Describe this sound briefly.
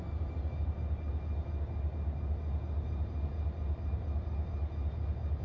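Norfolk Southern diesel-electric locomotives running at low speed.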